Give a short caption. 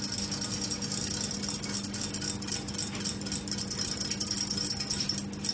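Small battery motors of robotic toy fish buzzing steadily in a glass dish of water, with faint scattered ticks.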